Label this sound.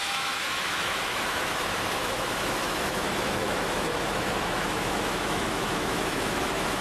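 engine room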